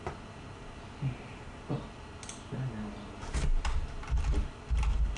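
Computer keyboard typing: a few scattered keystrokes, then a quick run of keystrokes in the second half.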